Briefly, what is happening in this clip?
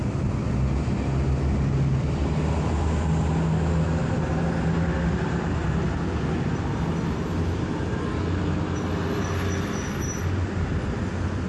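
Steady road traffic noise, with the low hum of passing cars and trucks rising and falling in and out.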